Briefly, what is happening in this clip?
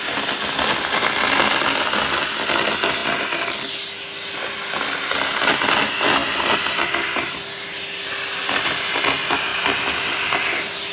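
Vacuum cleaner running with a wide floor nozzle on a metal wand, sucking paper confetti off carpet: a steady motor whine under a noisy rush of air, with the confetti crackling and rattling up the tube.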